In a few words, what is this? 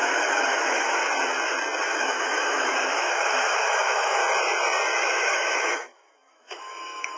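coffee grinder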